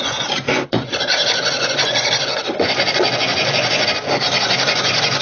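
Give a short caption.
Steel machete blade stroked back and forth on a sharpening stone, a steady scraping rasp in spells with short pauses.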